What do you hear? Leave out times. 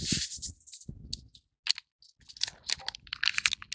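Foil sachets of drink powder crinkling and crackling as they are handled and torn open, a string of short sharp crackles, with powder tipped into a steel cup of water.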